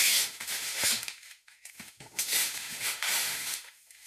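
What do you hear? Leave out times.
Gift-wrapping paper being torn and crumpled by hand in repeated rustling bursts.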